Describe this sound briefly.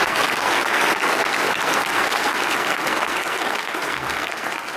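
Audience applauding, many hands clapping steadily.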